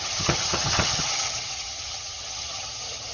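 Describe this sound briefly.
Prawns and squid sizzling in hot oil in a nonstick pan while a silicone spatula stirs and scrapes them.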